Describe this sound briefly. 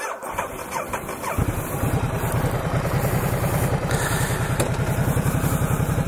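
Ducati Multistrada motorcycle engine being started.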